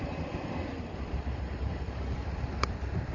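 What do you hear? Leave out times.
Heavy diesel construction machinery running steadily with a deep low rumble and a shifting engine note, with a few sharp knocks.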